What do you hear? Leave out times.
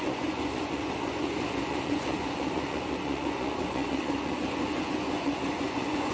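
Passenger train running steadily at speed, heard from an open carriage doorway: a continuous rumble and clatter of the wheels on the track.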